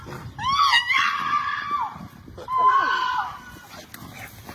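A woman screaming in panic, two long high-pitched screams, in distress as a loose dog attacks her pet.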